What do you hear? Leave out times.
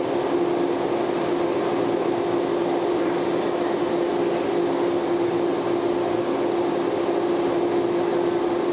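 Running noise inside a JR West 113-series motor car (MoHa 113) at speed: a loud mix of motor and running-gear noise, with wheels clattering over rail joints.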